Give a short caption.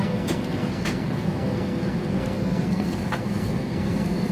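Steady hum inside a parked Airbus A320neo cabin.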